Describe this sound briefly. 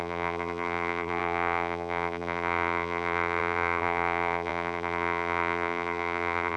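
Kawasaki ZX-10R inline-four engine at racing revs, heard onboard.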